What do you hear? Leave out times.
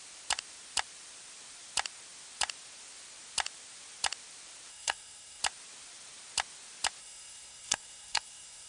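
Steady hiss with sharp clicks and pops at irregular intervals, some in quick pairs, like the surface noise of an old recording.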